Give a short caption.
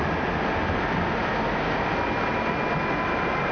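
Tram running along the street, heard from inside the car: a steady rolling rumble and rattle with a thin whine that slowly drops in pitch and rises again.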